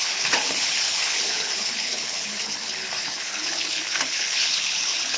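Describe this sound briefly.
Masala-coated boiled eggs sizzling steadily as they fry in hot oil in a pan, with a few light clicks of a perforated metal slotted spoon as the eggs are turned.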